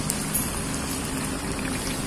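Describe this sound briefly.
A chicken spring roll deep-frying in hot oil: a steady sizzle.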